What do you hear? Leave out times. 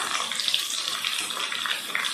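Vegetables and onions sizzling in hot oil in a cooking pot: a steady hiss with many small crackles.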